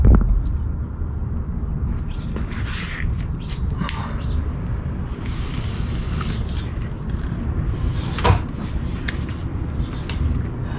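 Scattered scuffs and a few sharp knocks as a motorcycle rear wheel and tyre is handled and worked clear of the bike. The clearest knocks come about four and eight and a half seconds in.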